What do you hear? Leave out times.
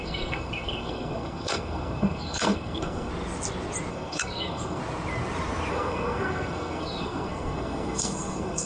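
Riced cauliflower being scraped from a Cuisinart food processor's plastic bowl into a glass mixing bowl with a spatula.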